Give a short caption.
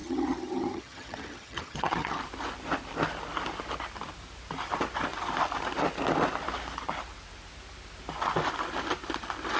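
Foil tea bag crinkling and rustling in several bursts as it is handled and tipped, shaking loose oolong tea leaves out onto a metal tray.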